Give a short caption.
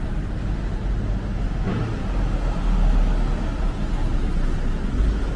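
Urban road traffic.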